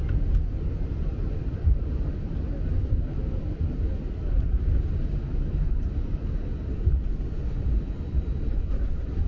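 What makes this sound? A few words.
airplane cabin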